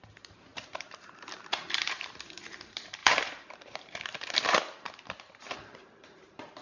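Foil wrapper of a Panini Prizm basketball card pack crinkling and tearing as it is ripped open by hand. The crackling rustles come in bursts and are loudest about three and four and a half seconds in, then thin out to light taps and rustles near the end as the cards come out.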